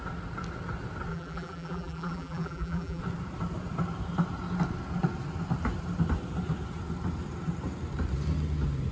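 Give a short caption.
Trams and road traffic passing on a city street: the electric trams' running rumble on the rails, mixed with cars driving past, as a steady, continuous rumble.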